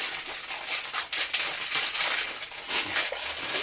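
Thin black plastic bags crinkling and rustling as they are handled and opened, with scattered small crackles.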